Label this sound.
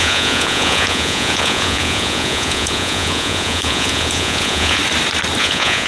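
dawn chorus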